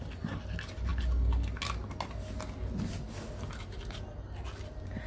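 A toothbrush scrubbing a Goldendoodle's teeth: faint scratchy bristle scraping with scattered clicks, and a dull low rumble about a second in.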